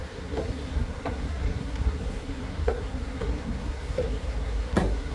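Chess pieces set down on the board and the chess clock tapped during a fast rapid game: about half a dozen sharp, irregularly spaced clicks, the loudest about five seconds in, over a steady low hum.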